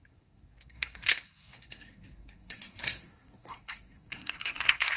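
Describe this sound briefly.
Diecast metal scale model cars being handled: a scattered run of small clicks and taps from doors and parts being snapped and the metal bodies knocking together.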